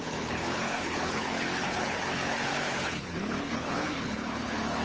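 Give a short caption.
Kawasaki Brute Force ATV engine running under way, its pitch rising and falling repeatedly as the throttle is opened and eased, over a steady rush of noise.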